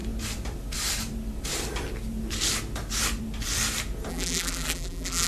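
Electric body-hair trimmer running and cutting through a full beard in repeated short strokes, each stroke a brief hiss, about one or two a second.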